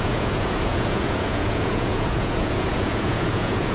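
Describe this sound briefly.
Buttermilk Falls, a cascading waterfall, with its water rushing down in a loud, steady, unbroken wash of sound that does not change.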